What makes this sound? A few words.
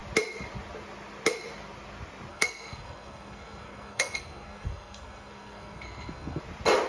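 hammer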